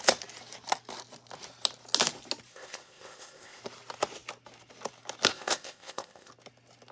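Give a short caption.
Clear plastic tape and fasteners being peeled and torn off the cardboard backing of a doll box: irregular crinkling, tearing and sharp snaps.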